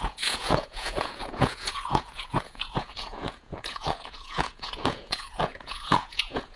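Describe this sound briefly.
Close-miked crunching and chewing of a mouthful of powdery freezer frost.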